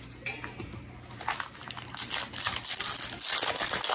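Foil Yu-Gi-Oh booster pack wrapper being handled and torn open: a few light rustles, then dense crinkling from about two seconds in.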